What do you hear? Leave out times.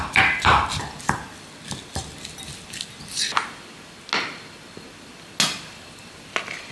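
Kitchen food-preparation sounds: scattered taps and clicks of utensils and containers.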